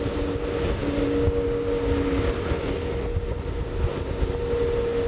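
Airbus A330-900's Rolls-Royce Trent 7000 jet engines at taxi power as the airliner rolls past: a steady low rumble with two held humming tones, the lower one dropping out about halfway through.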